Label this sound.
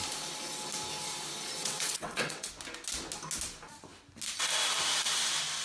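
hair dryer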